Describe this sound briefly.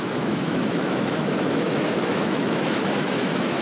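Ocean surf.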